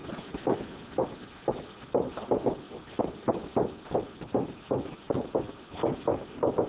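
Stylus tapping and clicking against a touchscreen while words are handwritten, about twenty short taps in quick, uneven succession.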